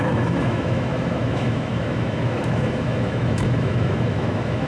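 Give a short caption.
A whole boneless beef strip loin is handled and set down on a plastic cutting board, giving two sharp knocks.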